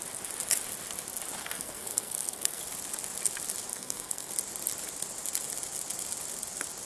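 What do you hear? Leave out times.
Birch bark and a bundle of thin dry twig kindling burning, crackling with frequent small irregular pops over a steady hiss.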